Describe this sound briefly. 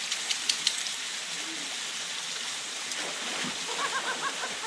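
A thin waterfall pouring steadily into a rock pool, with brief splashes as people and a dog wade through the water.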